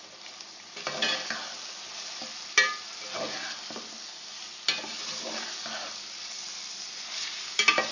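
Onions and minced meat sizzling as they fry in a pan, growing louder about half a second in. The mixture is being stirred, with a few sharp scrapes and knocks of the utensil against the pan.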